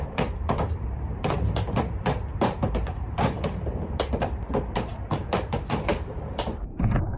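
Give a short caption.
Ball hockey stick blade rapidly tapping and dragging a ball on a practice mat during stickhandling: a fast clatter of clicks in two long runs, with a pause of a few scattered knocks between them.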